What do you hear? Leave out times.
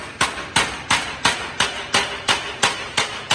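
Wooden mallet striking a stainless steel sheet over an iron stake anvil, bending and closing its edge.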